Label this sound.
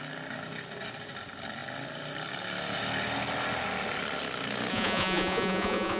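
motorcycle engine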